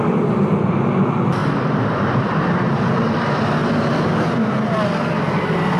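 Several banger racing cars' engines running hard together as the pack races through a bend. The sound changes abruptly about a second in.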